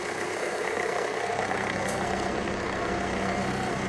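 Peugeot 308's 1.6 HDi four-cylinder diesel engine idling steadily.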